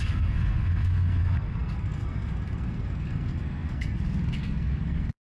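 Outdoor street noise: a steady low rumble of road traffic with faint ticks over it, cut off abruptly to silence near the end.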